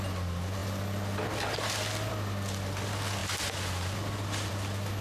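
Komatsu tracked excavator's diesel engine running with a steady low hum, while timber from the wrecked house cracks and splinters a few times, the sharpest crack about three and a half seconds in.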